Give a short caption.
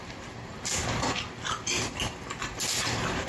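Eating at a table: scattered faint clicks and taps of cutlery against dishes at an uneven pace.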